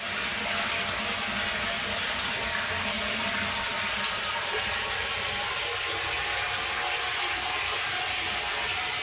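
Water pouring steadily into a closed tank from the mains supply inlet: a constant rushing hiss of the incoming stream.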